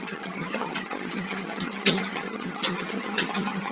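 Computer keyboard keystrokes: a faint, irregular run of light key clicks, with one louder click about two seconds in.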